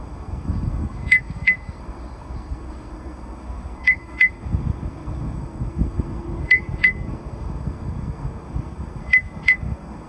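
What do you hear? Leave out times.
Pairs of short, high clinking ticks, two ticks close together.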